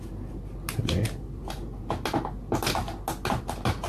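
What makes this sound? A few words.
power tool handling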